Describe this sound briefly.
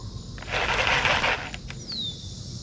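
Summer pondside ambience.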